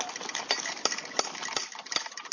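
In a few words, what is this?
rail fastenings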